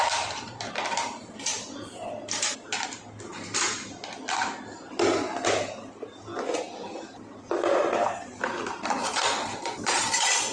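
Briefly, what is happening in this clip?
Kitchenware being handled and set down: a string of irregular clinks and knocks.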